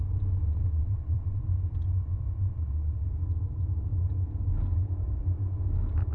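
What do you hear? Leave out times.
A car driving at highway speed, heard from inside the cabin: a steady low rumble of road and engine noise.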